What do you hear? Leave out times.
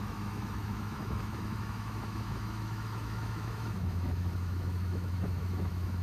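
Triumph Spitfire's four-cylinder engine running on a road test of its freshly rebuilt gearbox and overdrive.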